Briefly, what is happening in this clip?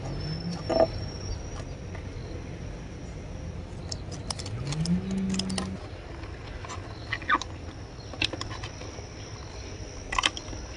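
Mostly quiet, with faint scattered clicks and taps from bamboo poles being handled on a bamboo-pole bridge. A faint low hum rises in pitch and holds several times in the first two thirds, and a thin high whistle comes and goes.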